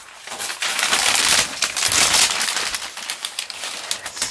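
Wrapping paper inside a shoebox rustling and crinkling as hands fold it back, in a run of quick crackles that is loudest around the middle.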